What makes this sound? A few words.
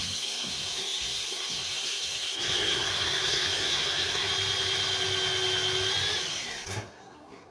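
cordless drill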